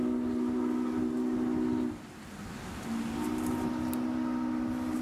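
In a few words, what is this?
steam whistle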